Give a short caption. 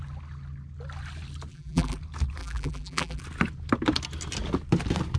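A bass being landed on a bass boat.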